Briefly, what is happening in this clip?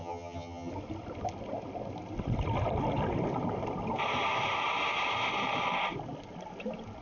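Scuba regulator breathing heard underwater.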